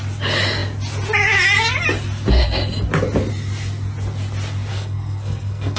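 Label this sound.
cat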